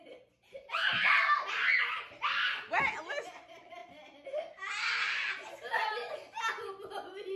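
Young girls laughing and giggling in bursts, loudest about half a second in and again around four and a half seconds in.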